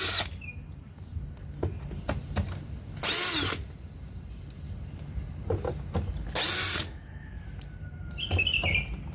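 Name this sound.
cordless drill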